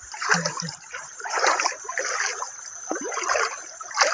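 Shallow river water running and splashing over rocks, in uneven surges.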